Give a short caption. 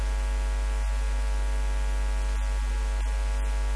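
Steady electrical mains hum with many overtones, unchanging throughout; no speech is heard over it.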